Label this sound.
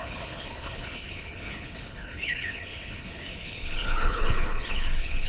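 turkey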